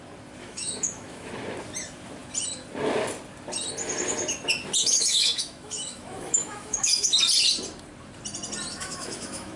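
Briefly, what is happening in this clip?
Lovebirds chattering.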